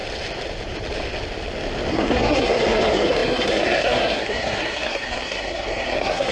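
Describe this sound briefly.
Skis of a Trikke Skki hissing and scraping over the snow as the rider carves downhill, with wind rumbling on the microphone.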